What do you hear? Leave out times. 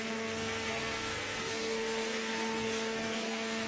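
Hydraulic cardboard baler's electric motor and pump running: a steady mechanical hum with a constant whining tone over a hissing background.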